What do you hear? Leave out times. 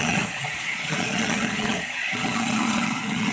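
Corded electric jigsaw cutting through MDF board.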